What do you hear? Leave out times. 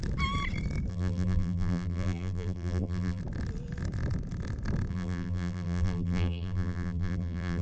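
Wind buffeting the camera's microphone high up under a parasail, a steady low rumble throughout, with faint voices now and then.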